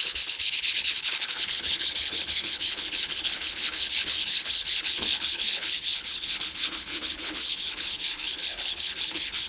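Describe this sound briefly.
Sandpaper rubbed by hand along a steel knife blade in quick, even back-and-forth strokes, sanding the rust off the old blade.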